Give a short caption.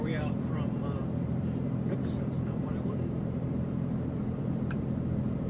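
Steady engine and tyre drone heard inside a vehicle's cabin while cruising on a highway.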